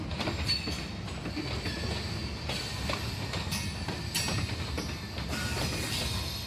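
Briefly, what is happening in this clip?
CSX freight train of covered hopper cars rolling past: steady sound of steel wheels on rail, with repeated clacks and high squeals that come and go, metal on metal as the wheels take the curve.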